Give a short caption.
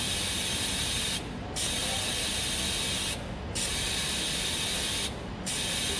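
TIG (gas tungsten arc) welding arc on a 316 stainless steel tube, giving a steady hiss.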